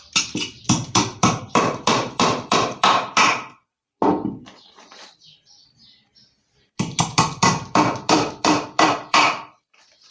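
Hammer driving nails into the top of a solid wood box frame: two runs of quick, even blows, about three to four a second, with a single knock between them.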